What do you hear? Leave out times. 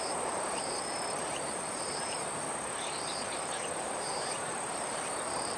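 Outdoor ambience: a steady high-pitched insect trill and short bird chirps repeating throughout, over an even background hiss.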